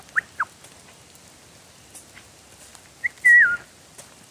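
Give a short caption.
A person whistling.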